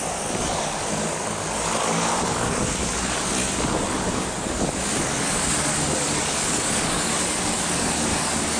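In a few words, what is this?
seaplane engine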